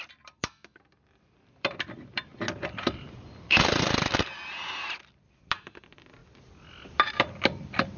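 Milwaukee impact wrench hammering lug nuts loose on a steel wheel in three short bursts, about four to five seconds apart, with sharp clicks and clinks in between.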